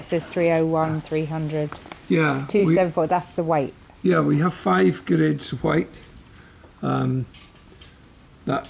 Jamieson & Smith, Shetland Islands, UK - Oliver Henry talking about the way wool should be presented to the wool grader, and wool being baled by the enormous baling machine
This is Oliver Henry (a wool sorter for 46 years) showing me some of the wool that has been sent in for sorting and grading. We are in the wool shed at Jamieson & Smith, surrounded by huge bags filled with fleeces fresh from the crofts; bales of sorted wool, ready to be taken for scouring and spinning; and the 1970s baling, which compresses roughly 300kg of wool into each big bale. Oliver is talking about how the wool should be presented when it is given in to the wool brokers for grading and sorting, and we are looking at some fleeces which have been sent in all in a jumble. Shetland sheep have quite varied fleeces, and you might have very fine wool in one part of the fleece but rougher wool in another; the rougher stuff gets graded in a certain way and mixed with other wool of a similar grade, to make carpets and suchlike. The softer stuff gets graded differently, and mixed with other wool of a similar high quality.
6 August 2013, 15:07